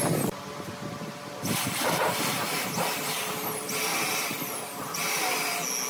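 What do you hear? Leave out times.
A corded electric drill boring into pine, running in stretches and stopping between them.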